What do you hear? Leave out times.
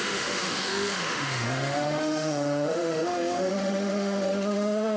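Citroen C2 R2 rally car's four-cylinder engine driven hard, its note climbing through the gears and dropping back at each upshift.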